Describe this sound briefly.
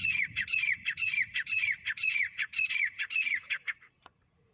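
Recorded teetar (francolin/partridge) call played as a trapping lure.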